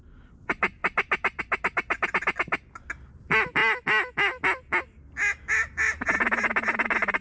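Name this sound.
duck call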